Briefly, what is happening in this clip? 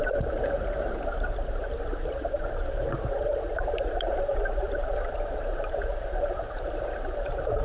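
River current heard underwater.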